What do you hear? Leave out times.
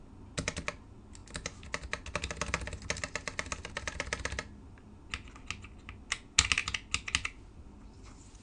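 Typing on a custom 60% mechanical keyboard with Hi-Tek 725 "space invader" white linear switches in an aluminum sandwich case: runs of rapid keystrokes with short pauses between.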